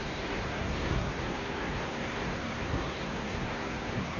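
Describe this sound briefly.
Steady rush of fast river rapids, a loud, even roar of churning water.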